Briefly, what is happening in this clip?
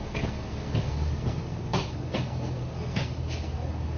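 Cabin sound of a slow-moving vehicle.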